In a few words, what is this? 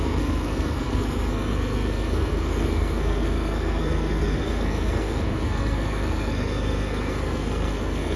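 tractor engine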